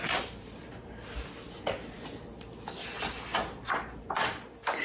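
Paper cross-stitch pattern being handled and its pages turned: a handful of short, soft rustles and flicks.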